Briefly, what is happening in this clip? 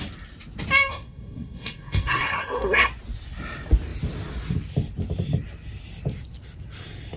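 A cat calling again and again, about ten short meows that each rise and fall in pitch: its 'burunya', a trilled greeting meow.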